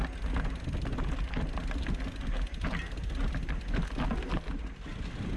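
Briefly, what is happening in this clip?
Mountain bike clattering and rattling over a rough, stony singletrack trail, a dense run of knocks and clicks from the tyres and frame, over a steady low rumble.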